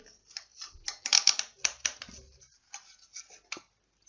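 Hard plastic clicking and knocking as a white plastic ring is pushed over the brass threaded inlet of a tap. The small clicks come irregularly and are thickest in the first half, with a few more near the end.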